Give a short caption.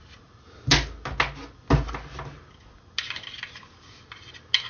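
Hard plastic toy pieces clicking and knocking as they are handled.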